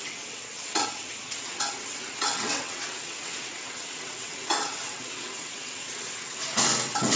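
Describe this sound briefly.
Raw-mango pulihora, cooked rice with grated mango and tempering, being mixed by hand in a large stainless-steel bowl. Irregular clicks and knocks against the metal sound over a soft rustle.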